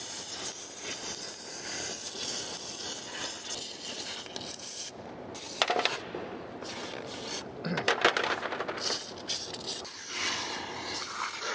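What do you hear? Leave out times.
Aerosol foam cleaner hissing from a spray can onto turbocharger housings in long spurts with a few short pauses, loosening carbon deposits so the parts can be cleaned and reused.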